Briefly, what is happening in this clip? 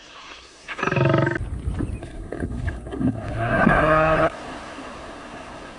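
Cattle mooing: several long, low calls.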